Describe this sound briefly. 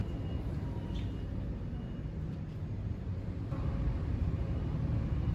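Shop ambience from short clips cut together: indistinct background voices over a low hum.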